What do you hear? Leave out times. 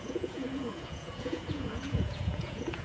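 Cow mooing.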